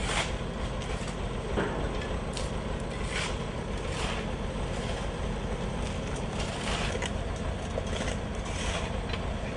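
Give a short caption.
Road-works sound: the diesel engine of heavy construction machinery running steadily.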